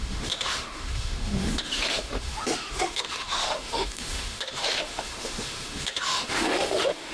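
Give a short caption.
Chicken feet frying in a spiced masala in a large metal pan as they are stirred, with a steady sizzle and the spatula scraping and knocking against the pan. The sound breaks off briefly several times.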